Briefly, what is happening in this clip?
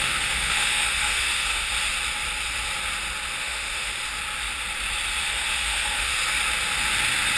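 Steady rush of airflow and wind over the camera during paraglider flight, with a low rumble of wind buffeting the microphone.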